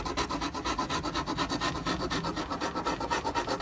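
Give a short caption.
A scratch-off lottery ticket being scratched, the coating scraped off in quick repeated strokes, with brief pauses between runs.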